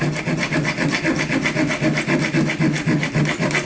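A bare hacksaw blade, held in the hand, sawing through the steel nail that fastens a plastic outlet box to the stud, in quick, even back-and-forth strokes. The sawing stops at the end as the nail is cut through.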